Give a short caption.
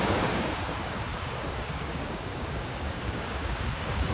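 Small waves breaking and washing up over a sandy beach, with wind on the microphone.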